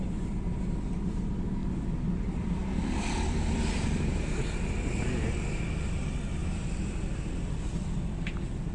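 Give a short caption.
Diesel engine running steadily at idle, a low even hum.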